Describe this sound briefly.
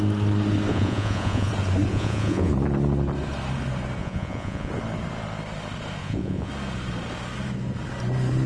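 Motorcycle engine running while being ridden, its note rising and falling repeatedly as the rider opens and closes the throttle through the gears, with wind noise on the phone's microphone.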